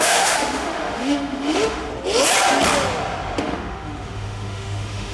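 Lamborghini Aventador V12 on a Fi valved exhaust, revved twice in quick blips. Each rev rises in pitch and falls back with a loud rush of exhaust noise, and after the second the engine settles to a steady idle.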